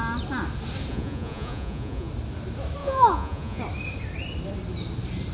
petanque ground at the city stadium, Maribor, Slovenia - preparing the grounds
old men with rakes prepare the gravel surface of the petanque grounds, tennis is player out of view just over the fence, and a small child converses with his parents.